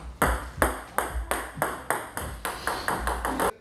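Table tennis ball bouncing over and over with sharp clicks, the bounces coming faster and faster as it settles.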